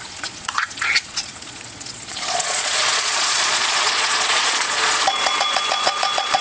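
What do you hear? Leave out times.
Sliced hot dogs sizzling in a cast iron skillet.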